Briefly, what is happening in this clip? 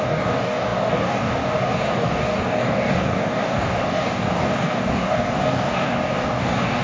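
Deutz-Fahr 5690 HTS combine harvester running while it cuts and threshes barley.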